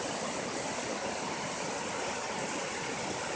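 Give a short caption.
Waterfall cascading down a sloping rock slab: a steady rushing hiss of falling water.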